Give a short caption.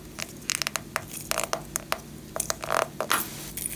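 Hard plastic ball capsules handled and twisted open by hand: scattered small clicks, taps and creaks of plastic.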